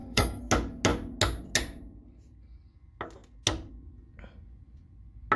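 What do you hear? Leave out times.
Hammer beating the pad-retaining pins through a Brembo 17z six-piston brake caliper.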